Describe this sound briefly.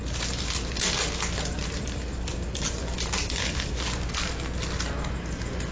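Foil trading-card pack wrappers crinkling and cards being handled and squared on a stack, in scattered short crackles and clicks.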